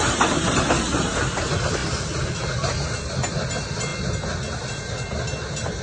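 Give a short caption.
WMSR 1309, a steam articulated Mallet locomotive, passing at close range with hissing steam.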